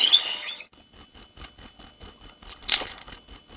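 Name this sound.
birds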